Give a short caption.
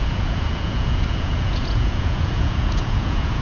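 Wind buffeting the microphone outdoors: a steady, uneven low rumble, with a few brief high chirps.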